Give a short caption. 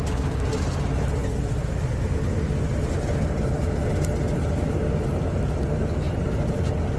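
Class 14 diesel-hydraulic locomotive's Paxman Ventura V6 diesel engine running steadily, heard from the cab as the locomotive moves slowly. It is a low, even engine sound with a steady higher tone over it.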